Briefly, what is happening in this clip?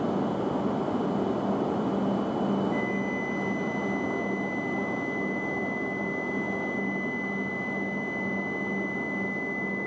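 Shinkansen train at a station platform: a steady rumble with a constant low hum.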